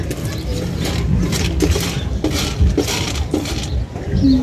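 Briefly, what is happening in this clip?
Dried beans being sorted by hand on an enamel tray: scattered small clicks and light rattling as the beans are pushed and picked over the metal.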